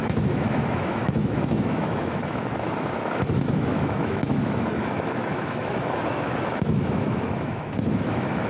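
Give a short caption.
Kerala temple-festival fireworks (vedikettu) going off in a continuous rapid barrage. Heavy bangs and sharp cracks overlap with hardly a pause, as aerial shells burst overhead and charges go off at ground level.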